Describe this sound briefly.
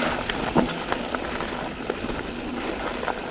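Canyon Spectral AL 6.0 mountain bike riding down a dirt trail, picked up by a chest-mounted camera: steady tyre noise over dirt and stones with many small rattles and knocks from the bike.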